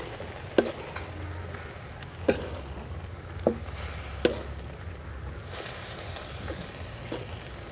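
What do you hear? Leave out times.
Sliced pork and pig skin sizzling as they are stir-fried in a steel wok, cooking down in the juices they have released. A wooden spatula scrapes through the meat and now and then knocks sharply against the pan.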